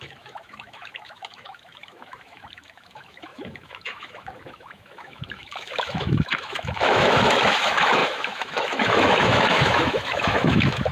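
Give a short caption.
Fish splashing and thrashing at the surface of a fish-farm cage, churning the water in loud, irregular bursts.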